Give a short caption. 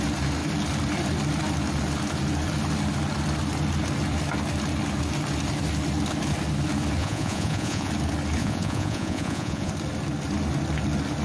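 A steady mechanical hum from the kitchen, with napa cabbage and its added water cooking in a wok; a few light knocks now and then.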